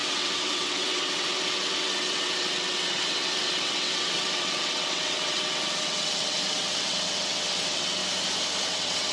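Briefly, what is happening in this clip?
Cook's AC-36 band sawmill running and sawing a slab off a big red oak log, its blade a little dull: a loud, steady machine noise with a hiss.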